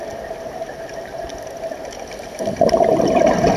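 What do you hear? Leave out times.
Scuba regulator breathing underwater.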